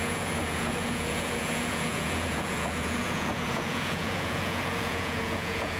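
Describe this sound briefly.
Diesel multiple units running at a station: a steady low engine drone throughout.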